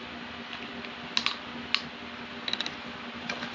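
Plastic water bottle being handled and its screw cap twisted: a handful of sharp plastic clicks and cracks, two close together near the middle and a quick cluster a little after, over a low steady hum.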